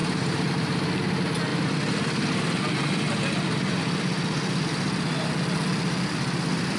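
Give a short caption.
A MOTAX A-54 teen quad bike's 125 cc petrol engine running steadily at low revs as it idles and creeps along at walking pace.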